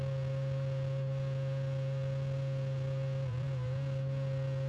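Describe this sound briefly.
Ventrac 4520 compact tractor running steadily, its engine hum joined by a steady whine.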